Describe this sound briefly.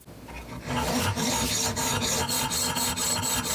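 A hand or workshop tool cutting or rasping at a workpiece in fast continuous strokes, in four spells separated by short pauses. A single sharp click comes just before the first spell.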